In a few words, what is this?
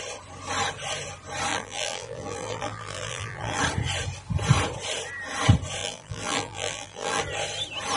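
hand tool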